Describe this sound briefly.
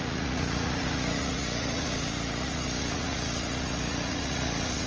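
Gas-engine pressure washer running steadily.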